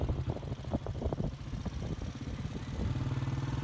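A small engine running close by, uneven with knocks and pulses for the first three seconds, then settling into a steady idle.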